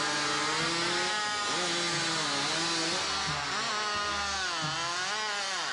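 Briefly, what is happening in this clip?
Several chainsaws running at full throttle, cutting through logs. Their engine pitch sags and recovers again and again as the chains bite into the wood.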